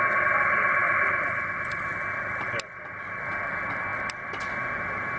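Packet radio data transmission, a text message being sent by the WinPack packet program: a loud, steady, buzzy two-tone modem warble, with a brief dip about two and a half seconds in.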